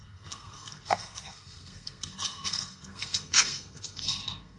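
Irregular dry crackles and clicks, the sharpest about a second in and the loudest about three and a half seconds in, from macaques grooming and handling babies as they shift on dry leaf litter.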